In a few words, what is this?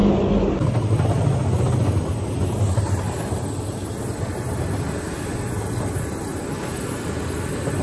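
aircraft noise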